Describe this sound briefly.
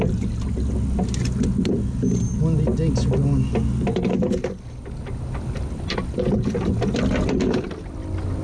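Boat motor running steadily at idle.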